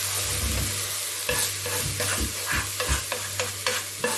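Spatula scraping and tapping sliced leeks out of a hot non-stick frying pan into a bowl, a series of short scrapes and clicks over a steady sizzle from the still-hot pan.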